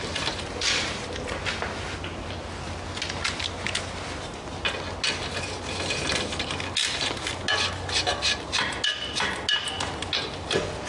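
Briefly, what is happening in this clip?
Socket ratchet wrench clicking in short runs of strokes as the ball joint bolt on the front steering knuckle is tightened.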